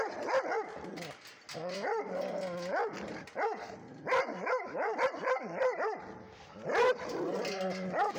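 Several Rhodesian ridgebacks barking and yelping excitedly together, their calls sliding up and down in pitch into whining yips. It starts abruptly, with short lulls about one and six seconds in.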